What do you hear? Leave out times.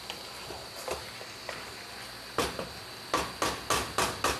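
A wooden spatula stirs chicken and potatoes in a metal pot over a steady sizzle, with scattered light scrapes and clicks.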